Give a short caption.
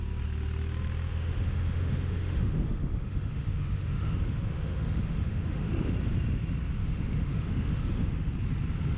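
John Deere tractor engine running under load as it pulls a Deutz-Fahr KM 22 CR drum mower through grass.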